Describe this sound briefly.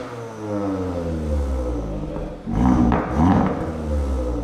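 Hyundai i20 N's turbocharged four-cylinder engine, breathing through a Milltek downpipe and cat-back exhaust in N mode, revved hard again and again: the revs climb sharply and fall away in quick repeated blips, with sharp cracks as they drop.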